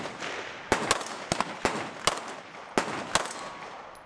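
Semi-automatic handgun firing a string of shots, about half a dozen loud reports roughly half a second to a second apart, with fainter pops between them and a short echoing tail after each.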